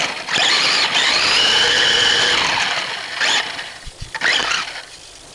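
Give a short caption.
Brushless motor of a 1:24 micro RC car whining close to the microphone, its pitch rising and falling over and over as it speeds up and slows.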